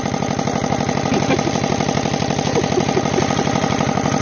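A 5 hp single-cylinder diesel engine runs steadily at a constant speed with an even, regular firing beat while it drives a water pump.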